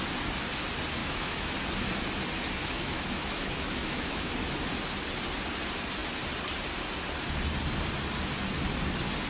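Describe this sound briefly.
Rain falling steadily in a rainstorm, an even hiss.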